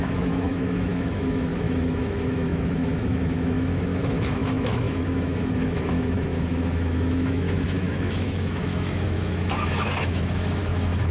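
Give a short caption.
Diesel engines of a hydraulic excavator and an Isuzu Elf dump truck running steadily.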